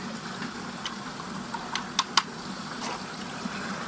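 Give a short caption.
Steady rushing of water swirling down a whirlpool vortex.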